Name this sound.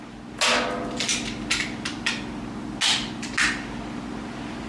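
air pistol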